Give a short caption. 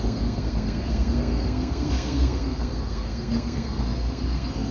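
Insects chirping steadily in an outdoor garden, a continuous high-pitched trill with a few short higher chirps.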